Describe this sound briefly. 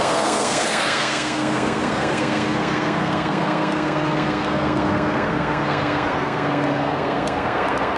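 Three EMD SD75I diesel locomotives droning steadily under power as a freight train approaches.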